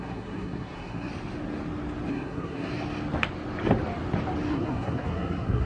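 Airport moving walkway running: a steady low rumble with a faint steady hum, broken by a sharp click about three and a half seconds in and a knock just after.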